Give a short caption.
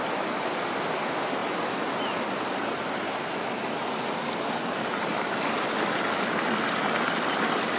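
Steady rush of running floodwater, an even wash of moving water.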